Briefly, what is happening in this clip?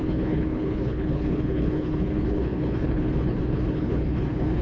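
Mahindra 2665 tractor's diesel engine running steadily under load while driving a snowblower, heard from inside the cab, with a steady tone over the engine note.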